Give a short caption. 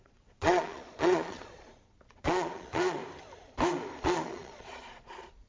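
Immersion hand blender run in about eight short pulses, its motor whine rising and falling with each one as it purées cooked strawberries in orange juice into a smooth soup.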